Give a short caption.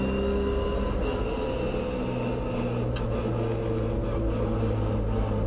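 An MGB race car's four-cylinder B-series engine running hard at fairly steady high revs, heard from inside the cockpit.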